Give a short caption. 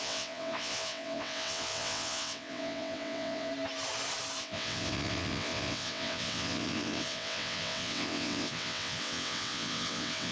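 A few light knocks of wood being handled.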